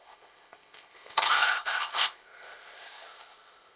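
A handful of dried butter beans clattering into a small container: one loud rattle about one and a half seconds in, lasting about half a second, then a couple of lighter clicks.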